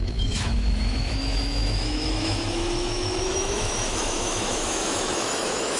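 Jet engine spooling up: a steady low roar with a whine that climbs in pitch, cutting off abruptly at the end.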